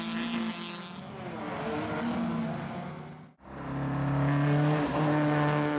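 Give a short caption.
Rally car engine running at high revs, its pitch dropping and rising as the car is driven hard.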